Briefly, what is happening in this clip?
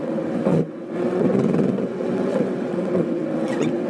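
Car running along a road, heard from inside the cabin.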